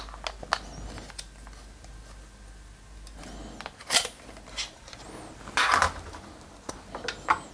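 Handling noise of a smartphone being taken out of a VR headset: scattered light plastic clicks and rustles, with louder rustling scrapes about four and six seconds in and again near the end.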